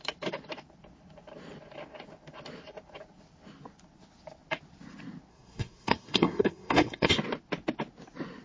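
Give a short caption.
Small steel parts (washers, nuts, a threaded stud and a rod) clinking and scraping as they are handled and set down on a wooden workbench: scattered light clicks with a few sharper clinks.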